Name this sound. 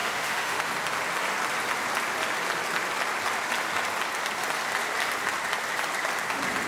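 applause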